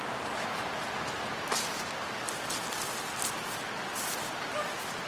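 Steady outdoor background noise, like distant traffic or wind, with two faint short sounds: a knock about one and a half seconds in and a brief pitched call about four and a half seconds in.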